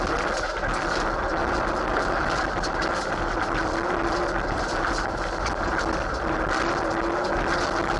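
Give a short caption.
Mitsubishi Lancer Evolution VII Group A rally car's turbocharged four-cylinder engine driven hard on a gravel stage, heard from inside the cabin, its pitch rising and falling with the throttle and gear changes. Gravel and small stones tick and rattle against the car throughout.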